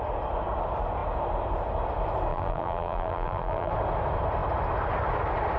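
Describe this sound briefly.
Steam train hauled by Southern Railway West Country Class 4-6-2 Pacific 'Braunton' 34046, passing at a distance: a steady rumble that grows slowly louder as it nears.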